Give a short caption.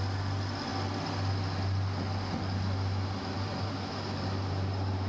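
CAF 29000-class diesel multiple unit pulling away from the platform, its underfloor diesel engines running with a steady low hum over a rumble.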